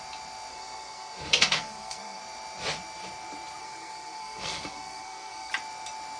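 Handling noises at a welding bench: a clatter about one and a half seconds in as aluminium tube pieces are set in the vise, then softer rustles and two sharp clicks as the TIG torch is picked up. A steady hum sounds beneath it all; no arc is struck.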